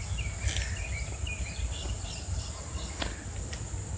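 Outdoor ambience: insects droning steadily at a high pitch, with a few short bird chirps in the first second or so, over a low rumble on the microphone.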